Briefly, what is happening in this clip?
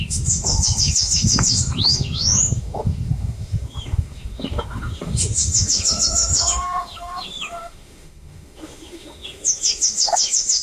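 Bananaquit (cambacica) singing.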